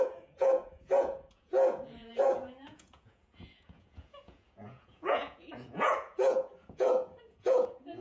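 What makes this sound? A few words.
dog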